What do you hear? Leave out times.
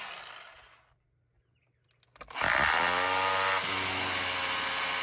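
Corded hammer drill with a long masonry bit boring into brick, run slowly so the soft brick does not break out.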